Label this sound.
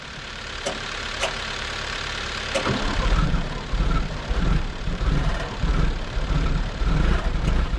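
truck engine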